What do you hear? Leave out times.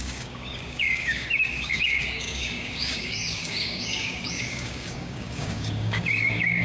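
Small birds chirping.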